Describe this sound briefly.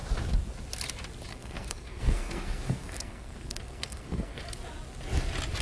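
Plastic window tint film being handled on a wet car window: faint, irregular crinkling and rustling with scattered small clicks.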